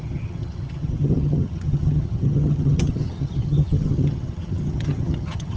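Uneven low rumble of wind buffeting the microphone, with a sharp click about three seconds in from the camera-rig hardware being fastened to the car roof.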